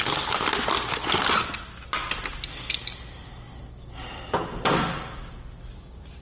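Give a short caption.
Clear plastic packaging of new brake pads crinkled and pulled open by hand.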